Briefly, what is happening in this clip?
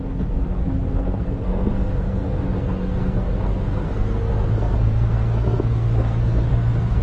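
A Toyota Tacoma's V6 engine running as the truck drives a rough dirt road, with scattered knocks and rattles from the trail.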